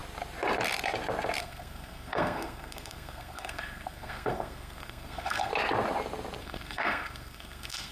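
Small metal parts, nuts and tools clicking and knocking against a metal pedal box and a wooden board while a clutch master cylinder is fitted with new lock nuts. The sound is a handful of scattered clicks, a few of them sharp.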